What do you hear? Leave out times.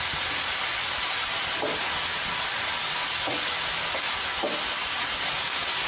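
Diced apples and onions sizzling in bacon fat in a stainless steel skillet while a wooden spatula stirs them, knocking against the pan at irregular moments about a dozen times, a few knocks making the pan ring briefly.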